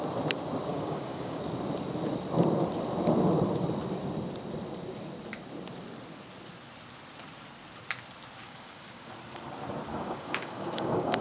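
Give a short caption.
Thunderstorm.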